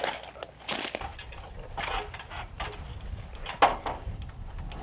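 Scattered sharp knocks and clinks of work on the wooden framing, about six separate strikes, over a low steady rumble that comes in about a second in.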